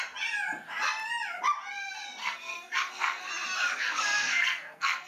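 Alaskan Klee Kai dogs yipping and whining in a rapid series of high-pitched yips.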